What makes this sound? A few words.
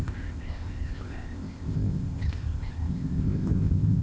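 birds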